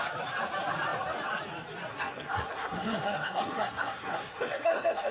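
A live audience laughing at a punchline, many voices at once, the laughter easing slowly.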